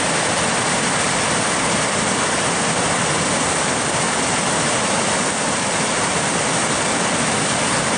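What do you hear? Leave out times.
A swollen river rushing through whitewater rapids over rocks, high with snowmelt, making a loud, steady noise of water.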